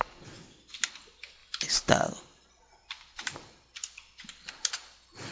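Typing on a computer keyboard: a run of irregular keystrokes and clicks as a word is entered. The loudest knock comes about one and a half seconds in.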